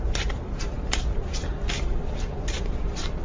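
A deck of tarot cards being shuffled by hand: an irregular run of sharp card snaps and clicks.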